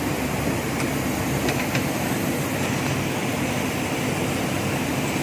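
Steady low mechanical hum, with a few faint light clicks about a half and one and a half seconds in.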